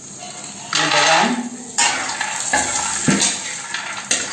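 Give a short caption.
A metal spatula stirs and scrapes chana dal, peanuts, green chillies and garlic frying in oil on a low flame in a stainless-steel kadai.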